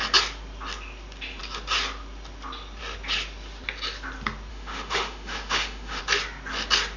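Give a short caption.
Kitchen knife slicing tomatoes on a wooden cutting board: repeated short cuts and knocks of the blade against the board, in uneven runs with short pauses.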